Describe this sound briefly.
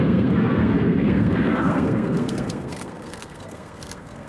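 Jet noise from Aermacchi MB-339 trainers, each with a single turbojet, flying aerobatics.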